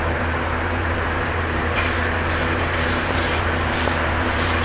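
SprayMax 2K aerosol spray can spraying in a series of short hissing bursts, about six, starting about two seconds in, as the small motorcycle fairing pieces get a coat. A steady low hum runs underneath.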